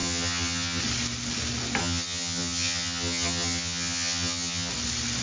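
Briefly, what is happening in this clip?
Chopped peppers, onion, garlic and green seasoning sizzling in olive oil in a stainless steel frying pan, stirred with a wooden spoon. Now and then the spoon scrapes and taps against the pan.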